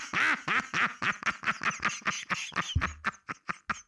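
A goat bleating: one long stuttering call broken into rapid pulses that come faster and fade toward the end.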